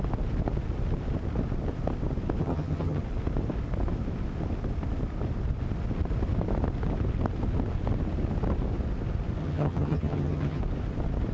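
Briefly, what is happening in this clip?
Heavy wind buffeting the microphone of a camera on a moving motorbike: a steady, low rumbling rush of air with no breaks.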